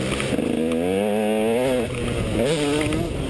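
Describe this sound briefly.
Off-road motorcycle engine being ridden hard on a dirt trail. Its pitch climbs and falls back again and again as the throttle is worked.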